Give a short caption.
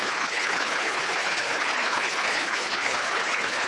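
Audience applauding steadily.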